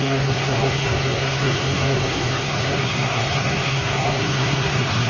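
A steady low hum under an even background hiss.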